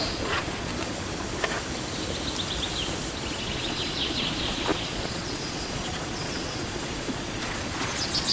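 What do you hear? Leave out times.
Small wood campfire of dry sticks crackling with scattered sharp pops.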